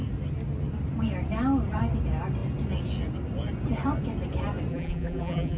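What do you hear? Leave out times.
Steady low drone of engines and airflow inside an Airbus A330 passenger cabin during the descent to landing, with faint, indistinct voices over it.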